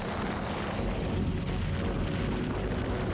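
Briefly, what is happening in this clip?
Rushing wind on the microphone of a camera carried by a skier moving down a groomed piste, mixed with the hiss and scrape of ski edges carving the snow, swelling and easing with the turns.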